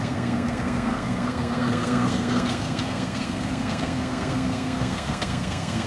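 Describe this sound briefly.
Several racing stand-up jet skis' engines droning steadily across the water, pitch wavering as they accelerate and turn through the buoy course.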